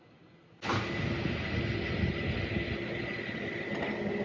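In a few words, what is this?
car engine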